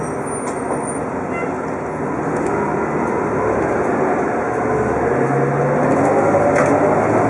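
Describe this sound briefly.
Orion V transit bus heard from inside the cabin: its diesel engine runs with a steady drone while standing at a stop.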